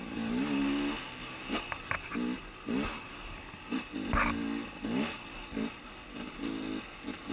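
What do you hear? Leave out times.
Dirt bike engine revving up and down in short bursts of throttle, with clatter and knocks from the bike over rocks.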